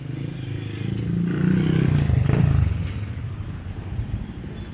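A motorcycle engine passing close, getting louder to a peak about halfway through and then fading.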